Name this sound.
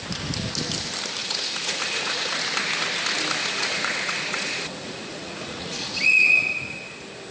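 applause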